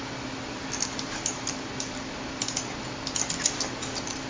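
Computer keyboard being typed on in two short flurries of key clicks, over a faint steady hum.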